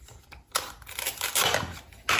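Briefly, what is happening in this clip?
Plastic toy-food cutting: sharp clicks, taps and knocks as a plastic toy knife cuts through a segmented toy carrot and the pieces are handled and dropped.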